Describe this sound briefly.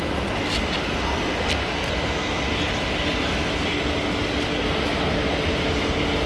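Steady hall din of crowd chatter mixed with the running of radio-controlled model trucks.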